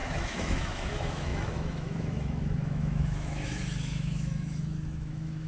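Street traffic: motor vehicles passing close by, with one engine's steady hum from about a second in until near the end.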